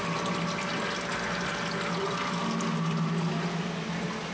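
Aquarium pump and water circulation running: a steady rush of moving water with a low hum and many faint small ticks.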